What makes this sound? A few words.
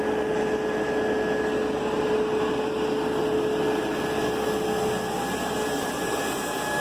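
grain vac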